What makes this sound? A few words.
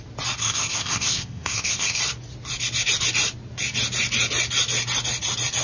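nail file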